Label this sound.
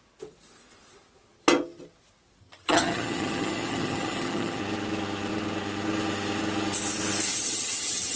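wood lathe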